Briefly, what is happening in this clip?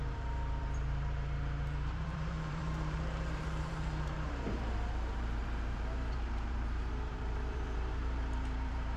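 Hino rollback tow truck's diesel engine running steadily with a low rumble and hum.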